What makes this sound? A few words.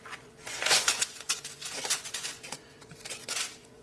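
paper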